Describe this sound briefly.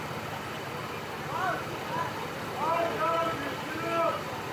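Steady drone of go-karts running on the track.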